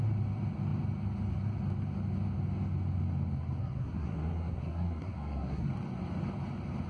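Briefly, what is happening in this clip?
Scania DC13 13-litre inline-six diesel of a Scania K440IB coach, heard from inside the passenger cabin while driving. The low engine note rises and falls several times as speed changes, over steady road noise.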